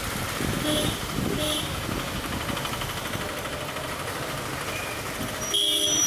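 Vehicle horns in street traffic: two short beeps about a second apart, then a louder, longer honk near the end, over a steady hum of engines.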